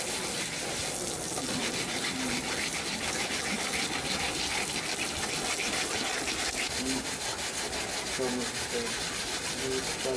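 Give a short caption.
Water spraying from a garden hose nozzle onto a painted board, hissing steadily.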